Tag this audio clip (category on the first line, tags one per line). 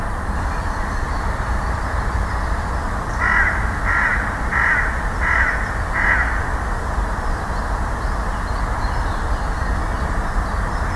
Soundscapes > Nature
natural-soundscape
phenological-recording